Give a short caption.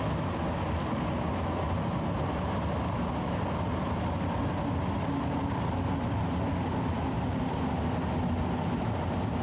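Montreal metro AZUR train heard from inside the car, running through the tunnel on its rubber tyres: a loud, steady roar of tyres and traction motors.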